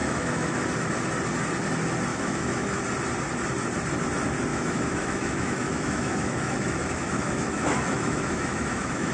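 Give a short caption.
Steady, even background noise like a ventilation hum.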